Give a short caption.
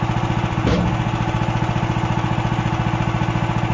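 Gas engine of a Woodland Mills HM130Max portable bandsaw mill idling steadily.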